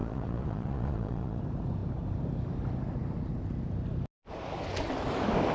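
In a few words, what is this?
waves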